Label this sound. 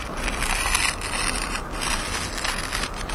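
drawing on stone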